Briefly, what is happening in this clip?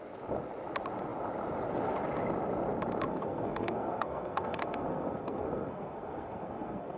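Wind rushing over an action camera's microphone as a Teverun Blade GT electric scooter rides along a street, with a faint steady whine underneath.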